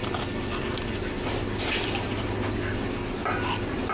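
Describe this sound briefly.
Light clinks and knocks of a ceramic bowl against a stainless steel mixing bowl as melted butter is poured in.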